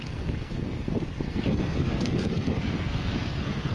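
Wind buffeting the microphone over sloshing water, a steady rumble with a few faint clicks.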